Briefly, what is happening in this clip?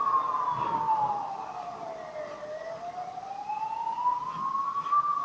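A siren wailing slowly.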